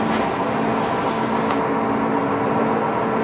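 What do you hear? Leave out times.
Awea LP5025YZ bridge-type CNC vertical machining center running under power, a steady mechanical hum with several steady tones.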